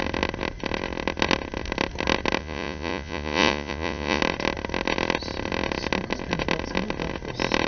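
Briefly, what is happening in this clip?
A moving vehicle heard from inside: a steady, loud running noise with dense rattling and clicking all the way through.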